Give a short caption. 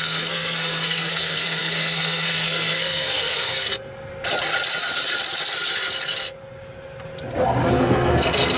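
A bowl gouge cutting into a spinning walnut bowl blank on a wood lathe: a steady scraping of shavings coming off, with a few short breaks where the tool lifts off the wood, and the lathe humming underneath. This is the first cut on the out-of-round blank, taking off the chainsaw marks.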